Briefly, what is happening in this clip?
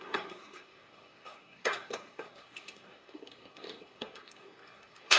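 Metal cover plate on a Fairchild F800 flight data recorder's tape drive being unscrewed and lifted off: scattered metallic clinks and clatters of screwdriver, screws and plate.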